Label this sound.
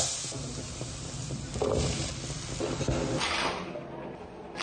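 knife chopping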